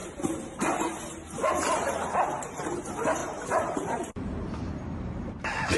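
Dogs yipping and whimpering, mixed with people's voices. A hard cut a little past four seconds in changes the sound to a quieter stretch, with another short pitched call near the end.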